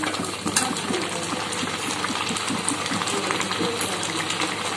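Carrot halwa simmering in a steel kadai, the thick milky mixture bubbling with many small, irregular plops and a few sharp pops.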